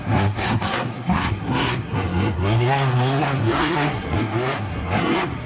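Monster truck's supercharged V8 revving hard in repeated throttle bursts, its pitch rising and falling, as the truck spins in circles on the dirt.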